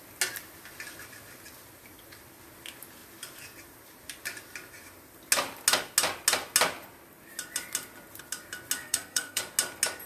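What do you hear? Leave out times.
Steel perforated frying ladle tapping against the rim of a stainless steel kadai to shake off oil: a few scattered clicks.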